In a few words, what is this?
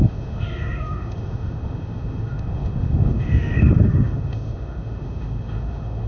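cat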